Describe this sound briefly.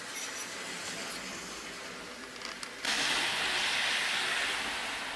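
Steady outdoor background noise, an even hiss with no distinct events.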